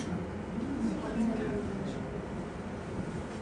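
Glass gondola car riding down its rail track over the Globe arena's dome: a steady low rumble with a few sharp clicks.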